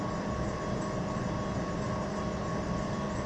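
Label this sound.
hum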